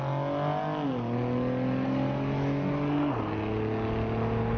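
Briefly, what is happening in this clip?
Car engine at wide-open throttle accelerating hard in a roll race.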